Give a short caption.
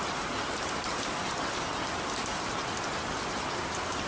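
Steady rain falling, with frequent sharp ticks of individual drops striking close by.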